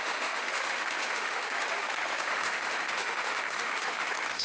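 Applause: a crowd clapping in a steady, even crackle that stops just before the end.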